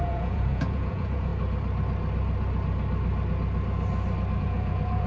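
Case diesel tractor engine running steadily, heard from inside the cab, with a faint steady whine on top and one sharp click about a second in.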